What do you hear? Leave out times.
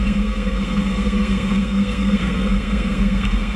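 Motorcycle engine running at low revs, heard from on the bike itself as it rolls slowly along.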